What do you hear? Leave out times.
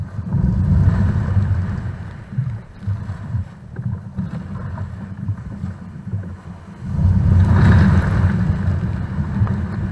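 Wind rumbling on a kayak-mounted camera's microphone over breaking surf and splashing from the paddle and hull as a sit-on-top kayak is paddled out through the waves.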